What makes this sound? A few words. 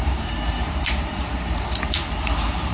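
computer beep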